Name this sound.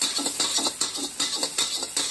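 spatula on wok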